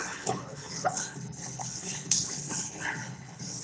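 Two grapplers scuffling on a padded mat, with scattered brief knocks and rustles and short grunts of effort.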